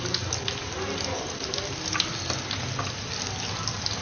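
Gram-flour-battered pakoras deep-frying in ghee in a karahi: a steady crackling sizzle full of small pops.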